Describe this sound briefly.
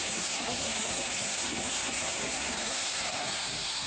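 Pakistan Railways express passenger coaches passing close by at speed, a loud steady rumble with the wheels clattering over rail joints.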